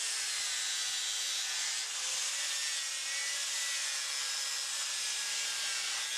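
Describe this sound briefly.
Electric angle grinder with an abrasive disc running continuously against a block of monkeypod wood, shaping a tiki carving. Its motor whine wavers, sagging and recovering in pitch as the disc bites into the wood.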